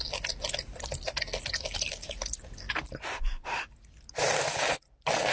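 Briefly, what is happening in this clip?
Close-miked eating sounds of a person eating noodle soup.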